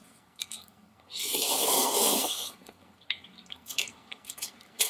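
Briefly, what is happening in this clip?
Someone eating spicy noodles.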